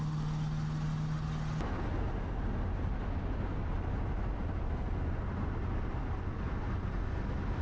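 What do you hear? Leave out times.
Cab noise of a 1989 Winnebago Superchief motorhome cruising at highway speed: its Chevy 454 big-block V8 running steadily along with tyre and road noise.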